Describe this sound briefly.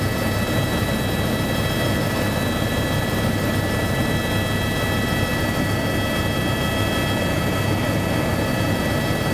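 Helicopter in flight, heard from inside the cabin: a steady low drone of engine and rotors with a constant high whine of several tones above it, unchanging throughout.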